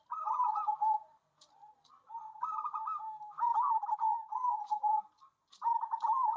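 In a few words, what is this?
zebra dove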